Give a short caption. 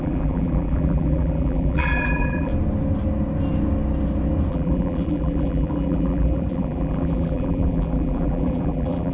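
Siemens Combino tram running along the track, heard from the driver's cab: a steady rumble of wheels on rail with a constant motor hum.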